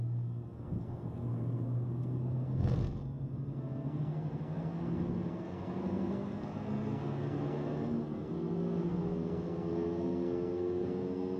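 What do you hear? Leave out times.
Honda Civic Type R's turbocharged 2.0-litre four-cylinder engine heard from inside the cabin, pulling hard at full throttle. Its pitch climbs through the revs and drops at each upshift.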